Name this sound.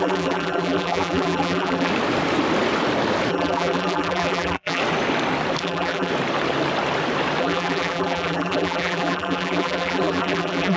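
stream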